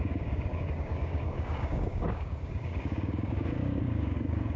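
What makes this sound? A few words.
engine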